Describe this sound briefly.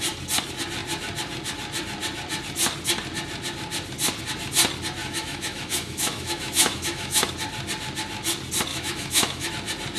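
Power hammer running and striking a hot 1.5-inch round steel bar held in tongs, upsetting it: a steady mechanical din with many sharp knocks.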